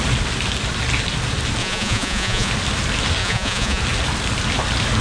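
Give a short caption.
Steady rain falling on the street and tree leaves, with scattered sharp drip ticks.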